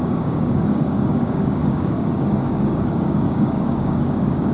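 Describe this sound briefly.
GWR Class 165 diesel multiple unit's underfloor engine running steadily while the train stands at a platform, heard from inside the carriage.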